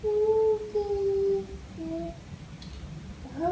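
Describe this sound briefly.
A toddler singing a tune without clear words: a few long held notes, some sliding up into the note, in short phrases with pauses between.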